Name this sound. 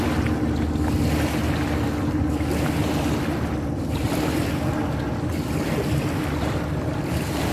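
engine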